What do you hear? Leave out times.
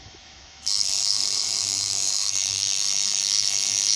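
Tattoo machine buzzing steadily as it runs on the skin.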